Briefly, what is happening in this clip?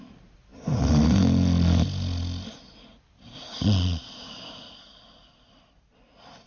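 A person snoring.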